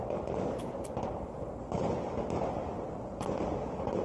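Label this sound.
fireworks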